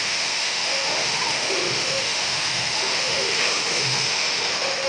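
Water drained from boiled chana dal poured from a steel pot into a kadhai of hot, oil-fried masala: a steady pouring hiss as the liquid sizzles on the hot pan.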